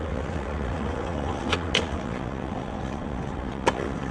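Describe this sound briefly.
Skateboard wheels rolling on asphalt, with several sharp wooden clacks of the board.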